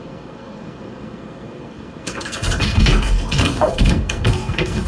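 Clothes and hangers rustling and knocking in a closet as a cat climbs through the hanging garments. It starts about two seconds in and is a busy run of irregular knocks, scrapes and dull thuds.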